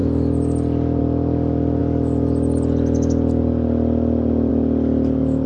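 Dinking DK2300i-M inverter generator's engine running hard under about 1,700 W of load, above its 1,600 W rating. Its pitch sags a little about four seconds in as it starts to bog down under the overload.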